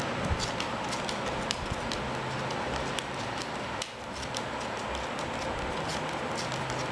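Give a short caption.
Playing cards dealt one at a time from the hand onto four piles on a cloth-covered table: a run of light, irregular card snaps and ticks over a steady background hum.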